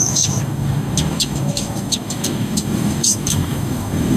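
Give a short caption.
Hummingbirds at a feeder: sharp chip calls all through.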